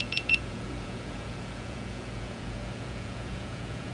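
GoPro Max 360 camera beeping as it powers on: four quick high beeps in about half a second, over a steady low background hum.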